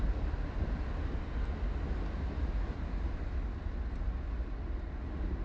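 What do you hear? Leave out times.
Lancia Thema 8.32 on the move, its Ferrari V8 running steadily under a continuous low rumble of road and tyre noise.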